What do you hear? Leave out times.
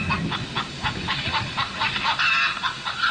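Hens clucking in quick short notes.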